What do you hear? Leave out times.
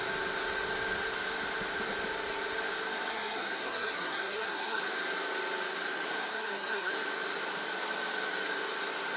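Hoover bagless upright vacuum cleaner running steadily with a constant motor whine as it is pushed back and forth over a floor mat.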